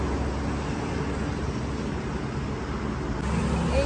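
Steady low rumble of road traffic, with no distinct events.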